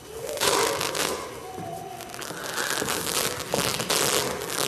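Handling noise: rustling with a few sharp knocks, one sharp knock about half a second in and louder bursts of rustling near the end.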